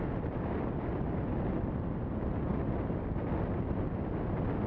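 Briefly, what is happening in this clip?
Porsche Boxster Spyder driven at speed on a race circuit, heard through an exterior camera's microphone: heavy, continuous wind buffeting over the car's engine and tyre noise.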